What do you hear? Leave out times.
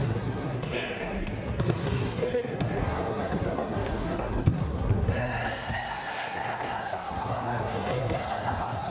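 A futsal ball being kicked and bouncing on the wooden floor of a large sports hall, with short sharp knocks through the play. Voices call and shout in the hall throughout.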